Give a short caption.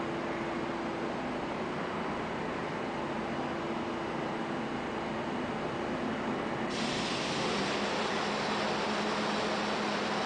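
R42 subway train standing at an underground platform, its onboard equipment running with a steady hum.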